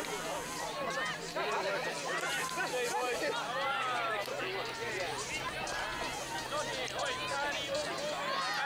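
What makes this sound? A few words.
people talking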